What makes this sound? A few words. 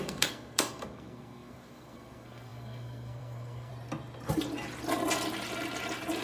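toilet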